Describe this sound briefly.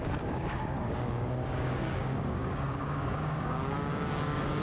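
Four-cylinder race car engines running hard in a figure-8 race. A steady engine drone runs throughout, with engine notes rising and falling as the cars accelerate and slow through the turns.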